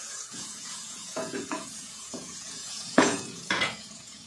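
Wooden spatula stirring and scraping an onion-tomato seasoning frying in an aluminium pressure cooker, over a steady light sizzle. Two louder knocks of the spatula against the pot come a little past three seconds in.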